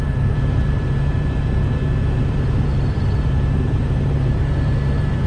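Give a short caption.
Helicopter running steadily: a loud, unchanging rotor and engine drone with a deep rumble underneath and a thin steady high whine on top.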